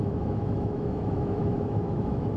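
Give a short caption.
Cabin noise inside a CRJ700 regional jet, climbing after take-off.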